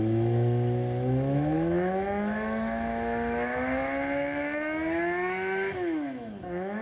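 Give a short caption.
Kawasaki ZX25R's 250 cc inline-four sport bike engine free-revving through a Prospeed Shark Predator exhaust with its dB killer baffle fitted.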